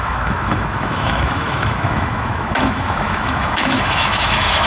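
USD Aeon 60 aggressive inline skates rolling on pavement, with two sharp clacks about a second apart near the middle. The second is the skate landing on a metal rail, followed by a high-pitched scrape of the skate grinding along the rail.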